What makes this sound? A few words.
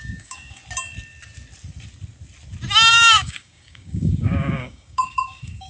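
goat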